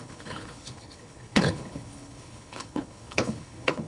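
A few light, sharp metallic clicks and taps, the sharpest about one and a half seconds in, from hands working a wrist-pin retainer clip into the pin hole of a Harley Evolution piston.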